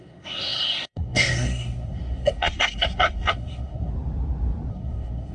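A domestic cat gives one meow of about half a second. After a cut, a car's low steady hum runs underneath while someone laughs in a quick run of about six short "ha"s.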